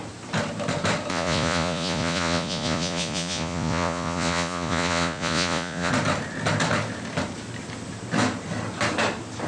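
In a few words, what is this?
can opener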